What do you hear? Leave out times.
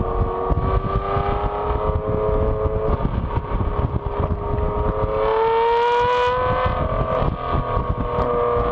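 A 2014 Aston Martin V12 Vantage S's V12 engine, fitted with VelocityAP's Power Pack, heard at the exhaust while being driven hard.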